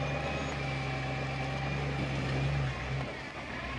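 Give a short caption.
Modified off-road trial 4x4's engine running under load as it crawls over rocks.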